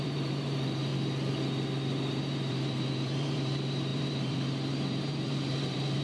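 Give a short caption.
Helicopter cabin noise in cruising flight: a loud, steady low drone from the rotor and engine, with a thin high whine on top.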